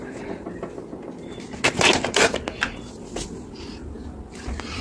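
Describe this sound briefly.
Kitchen handling noises.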